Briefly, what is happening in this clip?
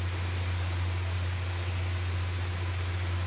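Rice milling machine running with a steady low hum, together with the hiss of milled rice pouring from its outlet chute into a paper sack.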